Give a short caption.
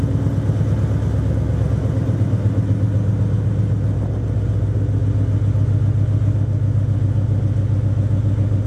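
2007 Mustang GT's 4.6 L V8 idling steadily through BBK long-tube headers, an off-road X-pipe, mid-mounted Pypes M80 mufflers and MBRP muffler deletes.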